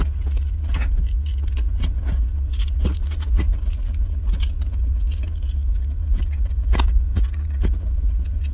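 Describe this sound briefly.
Scattered small metallic clicks and taps as front-panel hardware (binding posts, nuts, washers) is handled and fitted into a power-supply front panel by hand, over a steady low hum.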